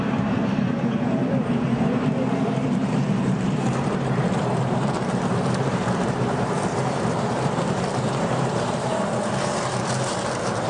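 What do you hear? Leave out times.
A pack of NASCAR Camping World Truck Series trucks passing in formation, their V8 engines running in a loud, steady drone.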